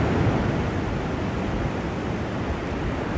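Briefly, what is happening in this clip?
Ocean surf washing up on a beach: a steady rush of breaking waves.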